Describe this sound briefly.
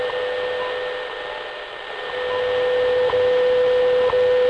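Shortwave reception of the WWV time signal on 10 MHz through a small pocket radio.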